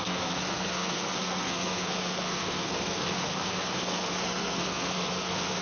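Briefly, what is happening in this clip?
Steady rainfall with a steady low tone held underneath it, a binaural-beat frequency mixed into the rain for headphone listening.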